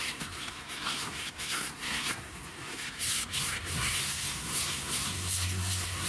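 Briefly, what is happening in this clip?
Rubbing and scrubbing as a chainsaw clutch drum is cleaned out with brake cleaner, with many small irregular clicks and patches of hiss.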